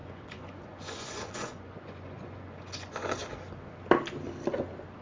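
A person slurping ramen noodles and chewing. There are two wet slurps, about a second in and about three seconds in, with smaller mouth sounds and a sharp click a little after four seconds.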